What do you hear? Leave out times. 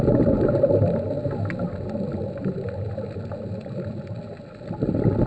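Scuba diver's exhaled bubbles rushing out of the regulator underwater.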